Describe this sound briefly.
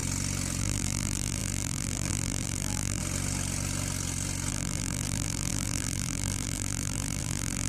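Twin-turbo Porsche 911 flat-six idling evenly with its engine lid open, a constant hiss sitting above the low engine note.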